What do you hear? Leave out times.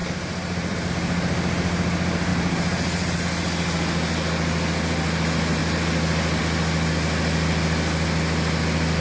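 Large band-saw mill running with a steady deep hum and a constant high hiss.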